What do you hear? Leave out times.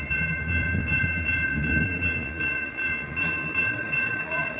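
Amtrak passenger train rolling through a grade crossing.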